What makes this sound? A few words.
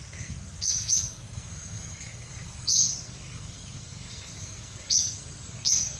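bird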